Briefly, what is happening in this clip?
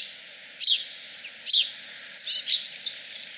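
Small songbirds chirping.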